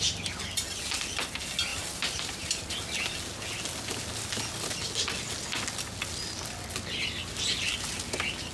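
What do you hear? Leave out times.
Rustling and crackling of hands working a bonsai tree loose and lifting its root ball out of a plastic pot: leaves brushing, roots and soil crumbling, with many sharp clicks and small knocks.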